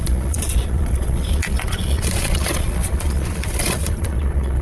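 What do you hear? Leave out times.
A large plastic apple juice jug handled and drunk from: a few sharp clicks and crackles of the plastic.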